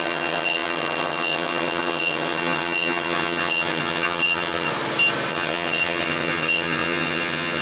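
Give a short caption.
Iseki Japan 4075 combine harvester running as it cuts rice, with a steady hum and growing steadily louder as it comes closer.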